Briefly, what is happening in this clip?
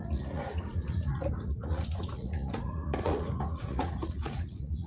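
Hand dishwashing: dishes and plastic containers clattering in a basin under a weak trickle from the tap.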